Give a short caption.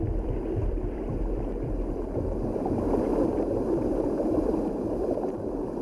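Steady, dull rush of water heard underwater, with a low rumble beneath it.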